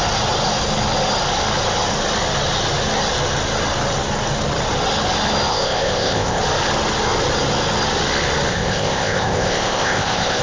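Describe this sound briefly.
MBB-Bö 105 helicopter running on the ground, its twin Allison 250-C20B turboshaft engines and four-blade main rotor turning steadily.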